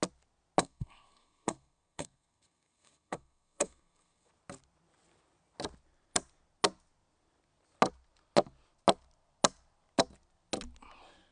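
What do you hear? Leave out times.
Small axe chopping protruding branch stubs off a bark-covered wooden shelter pole.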